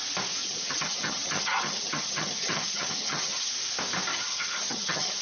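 Sliced green peppers and onions sizzling in a frying pan, with metal tongs knocking and scraping against the pan as the vegetables are tossed.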